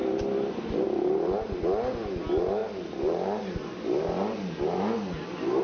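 Race motorcycle engine held at a steady idle for a moment, then blipped over and over, its pitch rising and falling about twice a second.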